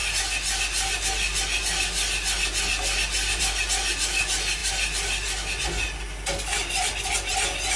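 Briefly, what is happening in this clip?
A spatula scraping steadily round the bottom of a saucepan, continuously stirring a custard cream that is slowly starting to thicken on the heat.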